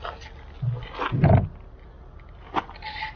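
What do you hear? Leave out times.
Metal latches and fittings on the wooden drop-side of an old tipping trailer being worked by hand: scattered clicks and scrapes.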